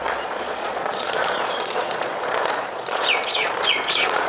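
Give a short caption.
Birds chirping and calling, with several short chirps and a fast trill, over a steady high whine and outdoor background noise.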